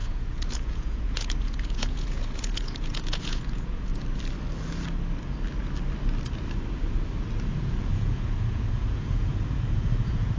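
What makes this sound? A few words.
plastic wrapper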